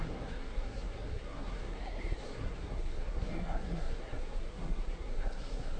Brussels, Midi Station, homeless conversation